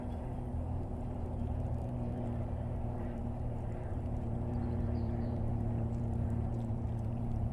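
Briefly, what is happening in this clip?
A steady low motor hum whose pitch never changes, over an even rushing noise.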